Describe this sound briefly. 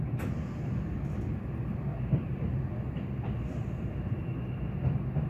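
Running noise inside a Kintetsu 22600 series 'Ace' limited express car: a steady low rumble of wheels on rail, with scattered clicks and knocks from the wheels passing over rail joints.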